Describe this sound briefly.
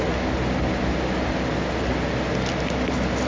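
Steady low mechanical hum.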